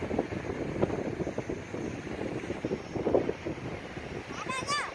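Gusty wind buffeting the microphone, rising and falling unevenly. About four and a half seconds in, a brief high, warbling sound rises and falls several times in quick succession.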